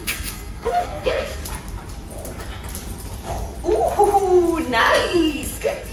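A dog whining in high gliding whimpers, loudest from about three and a half seconds in, as it plays tug with a rope toy.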